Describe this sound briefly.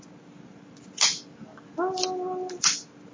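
Tarot cards being shuffled by hand: scattered sharp card snaps and taps.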